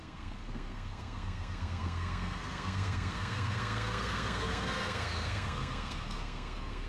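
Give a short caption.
A road vehicle passing close by in the street.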